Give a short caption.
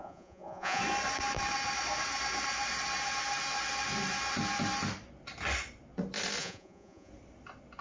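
Small electric screwdriver motor running in bursts as it backs out the fixing screws of a wall light switch.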